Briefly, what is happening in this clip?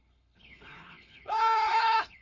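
Birds chirping in short, repeated high calls.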